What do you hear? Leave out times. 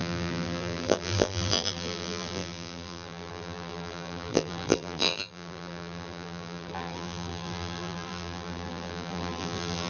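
Hammer striking the metal of a Fiat 640 tractor clutch disc: sharp metallic taps in small groups of two or three.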